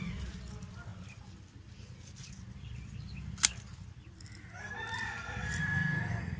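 Pruning shears snip through tomato stems: a light click near the start and a sharp, loud snap about three and a half seconds in. A rooster crows once, a long call beginning about four and a half seconds in and lasting about two seconds.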